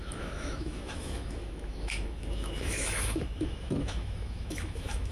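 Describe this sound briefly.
Someone eating rice and fish curry by hand from a steel plate: chewing, and fingers mixing food on the plate.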